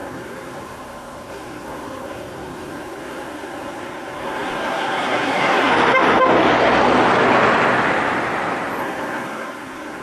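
A Peugeot van drives past, its engine and tyre noise building up over a few seconds to a peak and then fading away. Two short vehicle horn toots sound a little after halfway, as it comes alongside.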